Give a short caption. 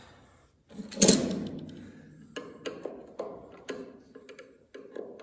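A small metal tool prying at the lid of a gallon can of deck stain.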